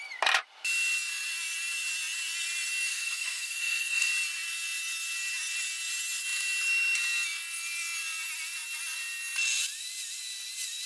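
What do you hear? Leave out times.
Power saws cutting wood in a series of short clips.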